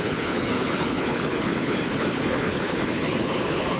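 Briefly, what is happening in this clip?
Debris flow of grey mud and boulders surging down a channel and pouring over a weir.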